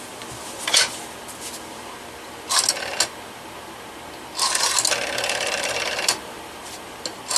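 Western Electric rotary telephone being dialed: a sharp clack about half a second in as the handset comes off the cradle, a few clicks as a digit is wound on the dial, then the dial spinning back for under two seconds with its governor whirring while it sends the dial pulses. More clicks near the end as the next digit is wound.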